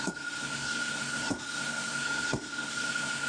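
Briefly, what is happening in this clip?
Steady whine and hiss of a forge's air blower.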